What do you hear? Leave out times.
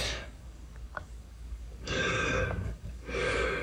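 A person's breath.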